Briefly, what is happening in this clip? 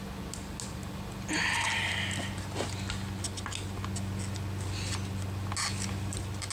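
Light, irregular clicks and scrapes of a screwdriver tip working against a clip-on wheel weight and a steel wheel rim as the old, rusted weight is pried off.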